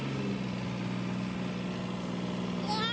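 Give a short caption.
Diesel tractor engine running steadily under way, heard from the seat beside the driver. Its pitch shifts a few times as the engine speed changes.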